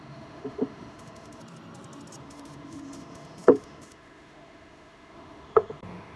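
Handling noise on a workbench: a few light clicks, then two sharper knocks, one a little past halfway and one near the end, as a small cast-iron dynamo stator and an aerosol can are picked up and set down.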